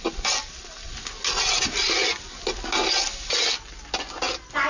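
Metal ladle stirring and scraping thick masala paste around a metal cooking pot, in a run of uneven rasping strokes, with a faint sizzle as the ground masala fries in oil for chicken curry.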